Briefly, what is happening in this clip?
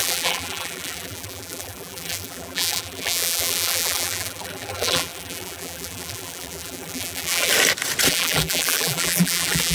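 Foam-bead slime being handled, with a rapid run of loud crackling pops from the beads.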